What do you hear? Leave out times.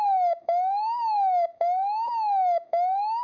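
Midland WR-11 weather radio sounding its siren-style alarm: a short beep.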